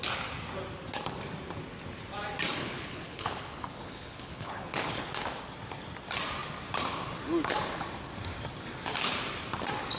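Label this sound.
shoe squeaks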